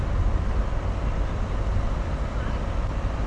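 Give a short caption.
Steady driving noise of a car moving along a city street: a continuous low rumble of engine and tyres on the road, with no sudden events.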